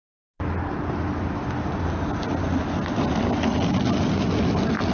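Longboard wheels rolling on an asphalt path: a steady rumble that starts abruptly about half a second in and grows louder, with a few faint clicks.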